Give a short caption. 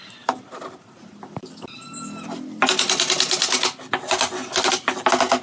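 Wooden mallet tapping a glued joint between a curved wooden piece and a straight frame rail to seat it, in quick sharp knocks.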